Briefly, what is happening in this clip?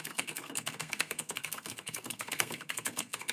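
Rapid, continuous clicking like typing on a keyboard, in long runs with a few short breaks.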